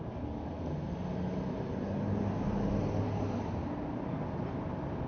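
City street traffic: a passing motor vehicle's engine hums low, swelling louder for a couple of seconds past the middle over a steady traffic din.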